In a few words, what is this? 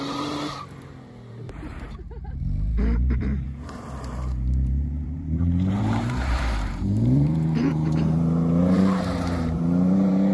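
car engine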